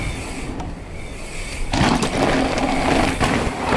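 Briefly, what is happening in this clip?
Mountain bike tyres rolling fast over a loose gravel and dirt trail.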